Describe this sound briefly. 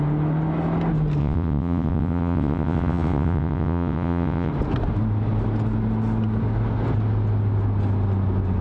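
Straight-piped BMW 1 Series engine and exhaust heard from inside the cabin.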